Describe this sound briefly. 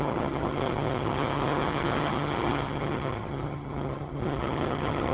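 Automatic car wash spraying water over the car, heard from inside the cabin.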